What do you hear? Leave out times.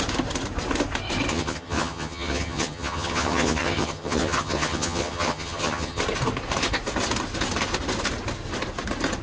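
Paper-faced fibreglass insulation batts being pulled out of a wall cavity. The kraft facing crinkles and tears in a dense, continuous run of rustles and crackles.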